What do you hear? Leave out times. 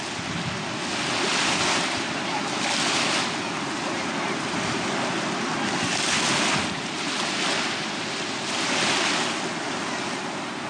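Small waves breaking and washing up a sandy beach.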